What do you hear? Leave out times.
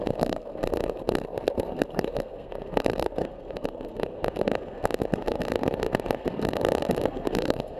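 Rattling and clattering from something loose in a handlebar-mounted GoPro Hero3 housing as a mountain bike rides over rough ground, which the rider thinks is a loose part in the camera housing.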